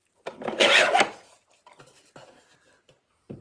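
A 3D-printed plastic diamond-painting tray pulled out of its slotted 3D-printed holder: one rasping scrape lasting about a second, followed by a few light plastic taps and clicks near the end.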